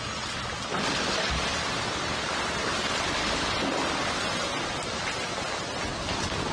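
Belanger InstaKleen automatic car wash running: a steady hiss of water spray and splashing, which jumps to a louder rush about half a second in.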